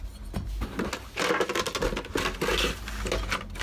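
Hands handling a DVD collector's edition case and its card inserts: a run of sharp clicks and taps from the case, with short bursts of rustling card and paper.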